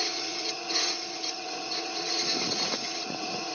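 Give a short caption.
Bandsaw running with a steady hum while its blade cuts through a thick wooden chair part. The cutting noise rises and falls as the piece is fed and turned.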